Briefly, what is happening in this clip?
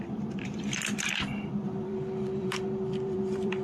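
Cat toys being played with.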